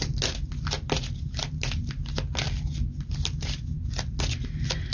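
Tarot cards being shuffled and handled by hand: an irregular run of soft card snaps and clicks, about four a second.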